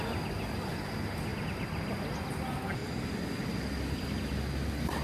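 Tennis ball struck by a racket: one sharp, loud pock near the end, with a few fainter hits from across the court before it.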